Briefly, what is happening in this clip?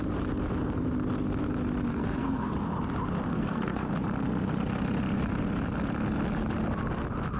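Briggs & Stratton LO206 four-stroke single-cylinder kart engine running at race pace, heard onboard.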